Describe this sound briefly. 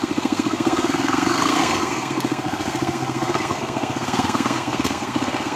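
Yamaha WR250R's single-cylinder four-stroke engine, heard on board, running at low to mid revs on a slow trail ride, the revs rising and falling with the throttle.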